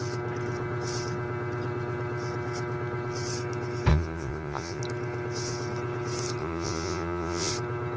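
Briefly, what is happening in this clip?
Steady electrical mains hum with many overtones, picked up in a clip-on lavalier microphone's recording chain.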